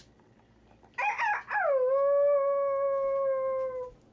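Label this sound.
animal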